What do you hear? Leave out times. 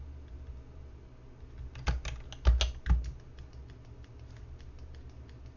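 Computer keyboard keys clicking at irregular intervals.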